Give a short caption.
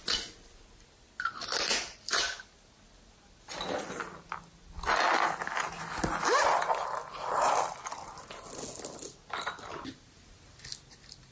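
Small plastic toys and containers and a soft pink piping bag handled close to the microphone: scattered rustling, rubbing and tapping sounds with a few short squeaks, separated by quiet gaps.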